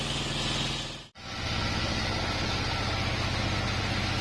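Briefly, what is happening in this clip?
Sawmill band saw (Bandsaw 36) running and cutting randu (kapok) logs into boards: a loud, steady whir of motor and blade.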